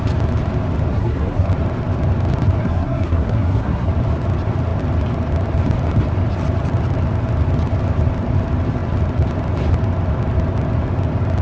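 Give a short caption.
Steady low room rumble with a faint constant whine underneath. A few soft, brief crinkles and taps come through it as cats move in crumpled paper packing material.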